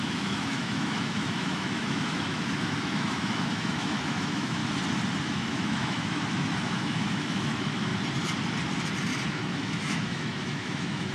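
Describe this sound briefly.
Freight train of tank wagons rolling slowly past.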